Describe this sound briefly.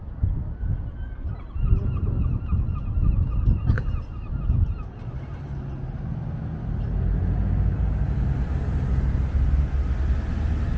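Road traffic.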